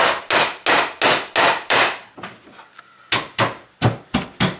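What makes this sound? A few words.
hammer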